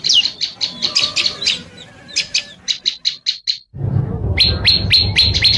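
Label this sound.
tailorbird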